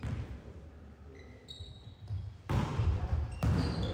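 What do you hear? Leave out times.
Volleyball rally on an indoor court.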